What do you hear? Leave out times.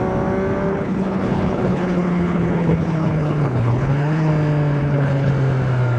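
Motorcycle engine running under way with steady wind and road noise.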